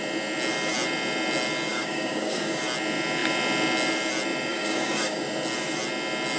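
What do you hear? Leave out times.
Electric motor spinning a sanding drum with nothing held against it: a steady hum and whine, with a high hiss that pulses on and off.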